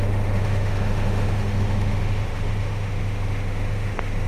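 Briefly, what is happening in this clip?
Scania R 420 truck's inline-six diesel engine idling steadily, heard from inside the cab as a low, even hum.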